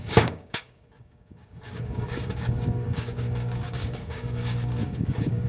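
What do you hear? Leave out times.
Microwave oven running with a steady electrical hum while the firecrackers loaded inside it go off.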